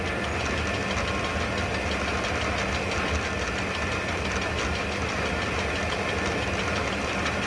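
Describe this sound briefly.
Diesel-electric locomotive X31 running, heard from inside its cab.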